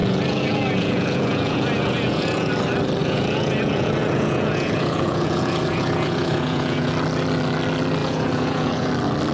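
Vintage racing hydroplane's engine running flat out during a heat: a loud, steady drone made of several engine tones, with one tone growing stronger about six and a half seconds in.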